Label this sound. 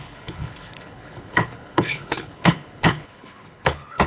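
rooster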